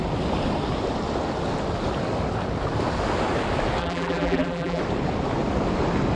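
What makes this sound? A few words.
wind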